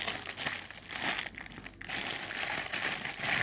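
Thin plastic packaging crinkling as it is handled and opened, irregular rustles with a short pause about one and a half seconds in.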